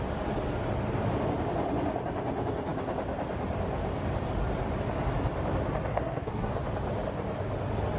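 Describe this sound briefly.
Autorack freight cars rolling past: a steady rumble and rattle of steel wheels on rail, with clickety-clack over the rail joints.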